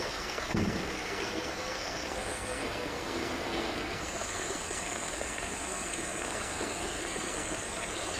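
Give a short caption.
A polar bear's paws knocking against a hollow blue plastic tank as it stands and shifts its weight on it.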